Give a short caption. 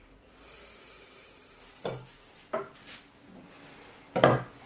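A carved wooden hatchet handle and steel hatchet head handled on a wooden workbench: faint rubbing.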